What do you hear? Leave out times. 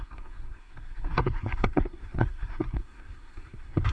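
Bicycle riding over a rough dirt and gravel track. Wind rumbles on the camera microphone, with frequent rattles and knocks from the bumps.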